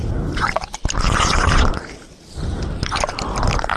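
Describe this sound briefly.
Close-miked ASMR trigger sounds: a dense, uneven run of small clicks and scratchy, crackly noises with no voice.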